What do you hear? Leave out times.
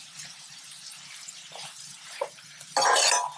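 Slotted metal spoon stirring chicken and vegetables in a stainless steel pan: a few light clicks.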